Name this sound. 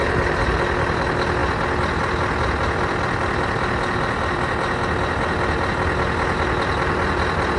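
truck engine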